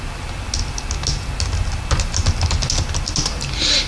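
Typing on a computer keyboard: a quick run of faint key clicks, starting under a second in, as a short line of code is entered.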